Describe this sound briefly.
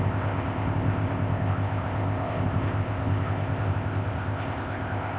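Class 55 Deltic diesel locomotive's twin Napier Deltic two-stroke engines running steadily.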